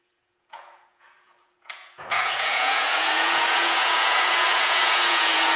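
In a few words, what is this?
miter saw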